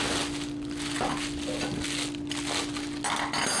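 Plastic wrapping and bubble wrap crinkling as a stainless steel cutlery set is unwrapped by hand, with a few light clinks of the metal forks and spoons. The crinkling is loudest near the end.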